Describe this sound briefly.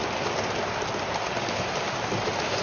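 Model train running along the layout track.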